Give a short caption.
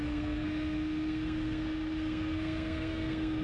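2017 BMW S1000RR's inline-four engine through an Akrapovic exhaust, ridden at speed on track.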